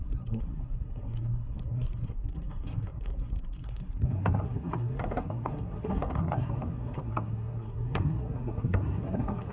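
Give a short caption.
Toyota Tacoma pickup crawling slowly over a rocky, leaf-covered trail: a steady low engine hum with frequent clicks and knocks from tyres on stones and the body and suspension working, heard from inside the cab.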